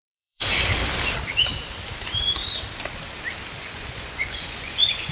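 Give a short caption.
Wild birds chirping and singing in short, whistled phrases over a faint steady hiss, with a few faint clicks.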